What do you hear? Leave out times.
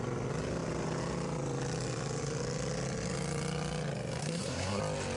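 Side-by-side UTV engine revving up and down over and over under throttle, crawling up rock ledges.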